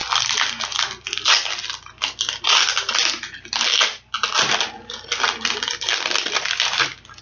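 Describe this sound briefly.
A baseball card pack being torn open and its wrapper crinkled, in irregular bursts of tearing and crackling.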